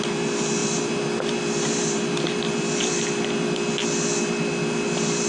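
Steady electrical hum, with a few small sharp clicks and taps as popper flies are picked through in a plastic fly box. The loudest click comes about four seconds in.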